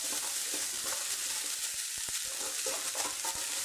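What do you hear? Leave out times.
Chopped fresh fenugreek (methi) leaves sizzling steadily in hot oil with cumin seeds in a pan, with small clicks and scrapes as they are stirred.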